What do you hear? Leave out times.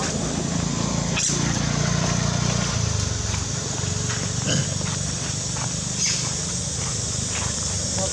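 Macaque monkeys making short, scattered calls.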